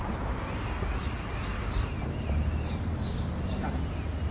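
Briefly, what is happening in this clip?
Small birds chirping repeatedly over outdoor background noise.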